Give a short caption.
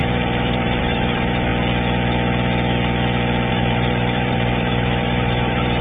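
Steady electrical hum with a stack of overtones, unchanging throughout, with a faint hiss above it; no sound of the eruption itself is heard.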